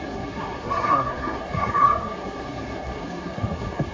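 A high-pitched voice calling out twice briefly, about one and two seconds in, over a steady hiss with soft low thumps.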